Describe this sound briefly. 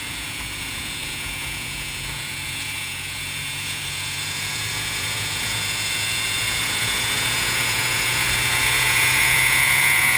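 Suzuki SV650's V-twin engine under way at track speed, heard from the rider's seat under a steady rush of wind.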